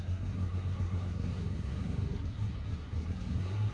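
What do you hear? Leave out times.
A 4,500-lb electric winch on a side-by-side UTV pulls under heavy load, hauling a shipping container through snatch blocks, with the UTV's engine running.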